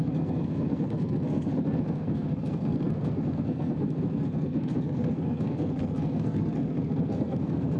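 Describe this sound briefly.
Helicopter engine and rotor running steadily at high level.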